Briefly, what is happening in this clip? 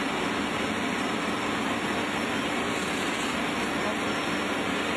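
Adult diaper production line running at speed: a loud, steady, dense machine noise.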